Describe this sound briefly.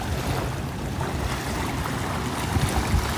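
Small waves lapping and washing onto a sandy shoreline, a steady rushing wash.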